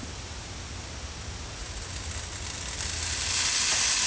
Sound effects > Objects / House appliances
The sound of my teapot heating up--includes sizzle in the beginning from something that fell in the burner.